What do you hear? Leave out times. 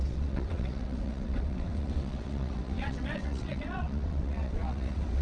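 Sportfishing boat's engines running with a steady low rumble, water churning at the stern and wind buffeting the microphone, while the boat backs down on hooked marlin.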